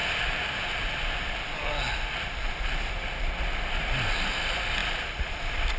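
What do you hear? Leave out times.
Wheels of a downhill board rolling fast on asphalt, with wind rushing over the camera, in a steady hiss.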